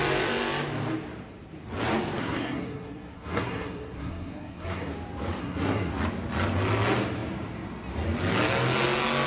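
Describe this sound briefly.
Monster truck's supercharged V8 revving hard again and again, the pitch climbing and dropping over and over as the truck is driven around the arena floor.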